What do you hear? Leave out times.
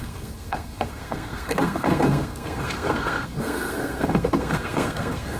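Plastic underbody panel at the rear of a car being pushed up and clipped into place by hand: a series of irregular sharp plastic clicks and knocks.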